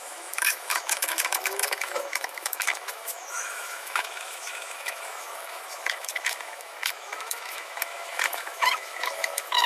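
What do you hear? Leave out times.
Irregular light clicks, taps and clinks of small metal shock-absorber parts being handled and set down, with a few sharper knocks now and then.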